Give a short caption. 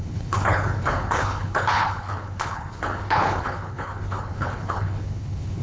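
Table tennis rallies: the celluloid ball clicking back and forth off the table and the bats in quick runs of hits, with short pauses between points. One bat is a Hallmark Aurora blade with Meteor 8512 OX rubber. A steady low hum runs underneath.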